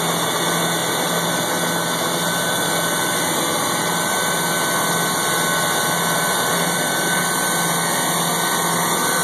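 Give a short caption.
Tractor-powered grain-handling machinery running steadily while conveying winter wheat: a Sakundiak grain auger and a grain vac, heard as a continuous mix of engine hum and rushing noise.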